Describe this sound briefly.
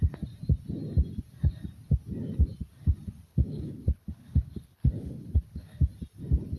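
A person's heartbeat picked up by a phone held against the chest, beating hard and fast after vigorous exercise: a steady, even run of deep thumps, faint breathing behind them.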